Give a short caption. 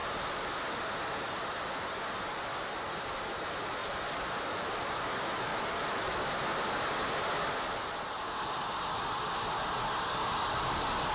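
The four small gas-turbine jet engines of a giant 1/5-scale RC Avro Vulcan run steadily with a high turbine whine, heard close up from cameras mounted on the model as it rolls on the tarmac. The level drops abruptly a couple of times.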